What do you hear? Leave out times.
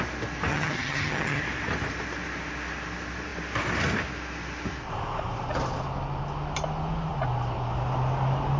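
Crane truck's engine running under load.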